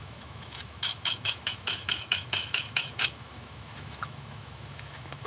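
A run of about a dozen light metallic clicks, about five a second, as a small nut is spun by hand down the threaded brass shank of a speaker binding post onto its lock washer.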